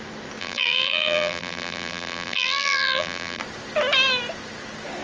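Domestic cat meowing three times, each meow about half a second long and spaced about a second and a half apart, followed by a fainter short meow near the end.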